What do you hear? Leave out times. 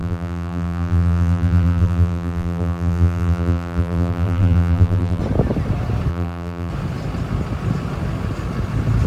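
Exhaust of a 2004 Duramax LLY 6.6-litre turbo-diesel V8 with a 5-inch exhaust, a steady low rumble as the truck drives slowly on sand, heard through the open driver's window.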